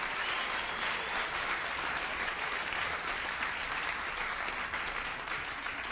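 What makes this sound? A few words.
applause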